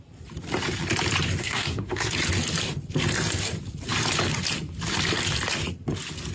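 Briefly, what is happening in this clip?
Hands squeezing clear red slime packed with jelly-like crunchy pieces.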